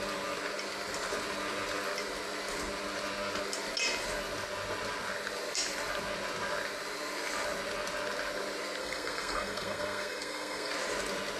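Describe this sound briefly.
Electric hand mixer running steadily, its beaters working a thick mixture in a stainless steel bowl and now and then knocking sharply against the bowl's side.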